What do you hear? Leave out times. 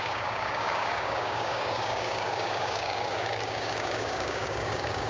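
Engines and propellers of a formation of five Fokker Dr.I triplanes flying past low.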